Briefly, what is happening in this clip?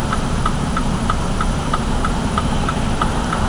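Car turn-signal indicator ticking steadily inside the cabin, over the low rumble of the engine and road.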